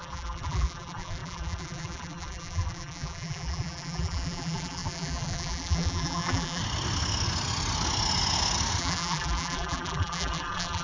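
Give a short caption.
Large-scale model train rolling past close by, its wheels running over the track joints.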